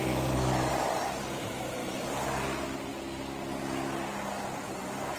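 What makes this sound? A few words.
vacuum cleaner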